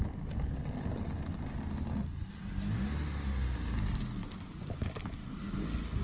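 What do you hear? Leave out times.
Honda Accord coupe reversing out of a driveway into the street, its engine note rising and falling as it is driven.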